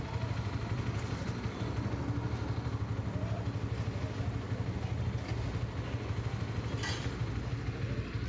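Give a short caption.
Motorcycle engine idling steadily.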